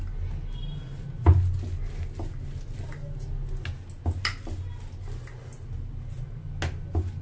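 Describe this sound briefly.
Wooden rolling pin rolling a stuffed paratha on a marble rolling board, with scattered knocks and clicks as the pin and hands bump the board.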